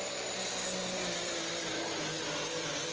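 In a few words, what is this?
diesel truck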